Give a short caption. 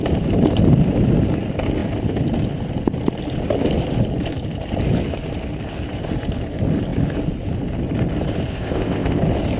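Mountain bike riding a dirt singletrack, heard from a camera on the rider: a constant low rumble of tyres on dirt and wind on the microphone, with many small clicks and rattles from the bike over bumps.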